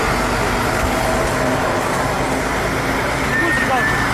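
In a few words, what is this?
traffic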